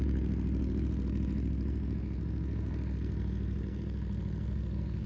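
Aprilia Tuono V4 1100's V4 engine idling steadily through an aftermarket Mivv carbon exhaust.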